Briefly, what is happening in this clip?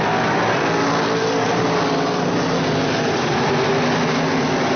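IMCA stock cars' V8 engines running at racing speed around a dirt oval: several engines at once, their pitches overlapping and shifting slightly as the pack circles the track.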